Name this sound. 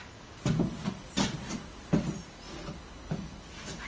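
footsteps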